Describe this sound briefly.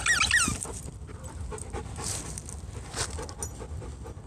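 A beagle and a Labrador at play, panting.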